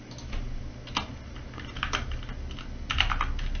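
Computer keyboard being typed on: an irregular run of single key clicks, about eight or nine over a few seconds.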